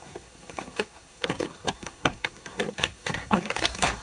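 Plastic alcohol markers being picked through by hand: an irregular run of light clicks and clacks, busiest in the second half.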